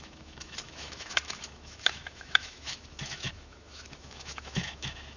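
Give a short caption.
Small metal engine parts clicking and clinking as a piston, its wrist pin and a forged connecting rod are handled and fitted together.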